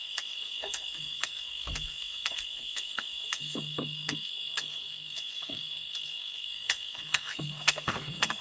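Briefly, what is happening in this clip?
Insects chirping in a steady high drone, broken by many short sharp clicks.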